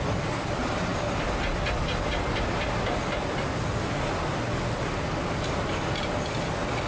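Steady low mechanical rumble with a quick run of light ticks, about six a second, starting about one and a half seconds in, and a few more ticks near the end.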